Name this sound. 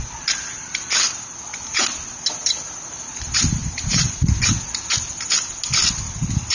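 fire starter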